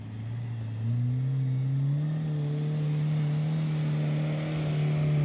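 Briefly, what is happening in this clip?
Off-road 4x4 SUV engine revving under load on a steep climb.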